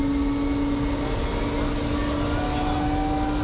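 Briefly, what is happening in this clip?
Jet engine of a jet-powered Freightliner semi truck running steadily while the truck stands still, a loud rumble with steady whining tones.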